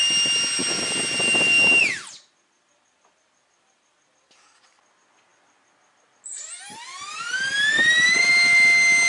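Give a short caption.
BrotherHobby Tornado T1 1407-3600KV brushless motor on a 4S battery spinning small three-inch propellers on a thrust test stand.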